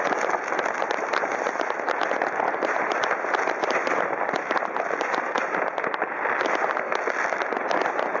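Many fireworks and firecrackers going off across a city at once, a continuous dense crackle of countless bangs running together with no pause.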